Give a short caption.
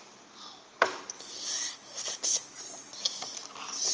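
A child eating a mouthful of instant noodles: chewing and breathing mouth noises, with a few sharp clicks of a fork against the bowl.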